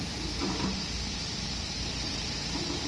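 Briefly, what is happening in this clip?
Hyundai 215 excavator at work: its diesel engine runs steadily under a constant hiss, with intermittent knocks and clatter several times, typical of the bucket digging and dumping material.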